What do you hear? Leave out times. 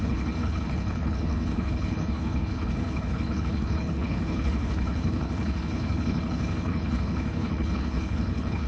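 ATV engine idling steadily close by, an even running hum with no revving.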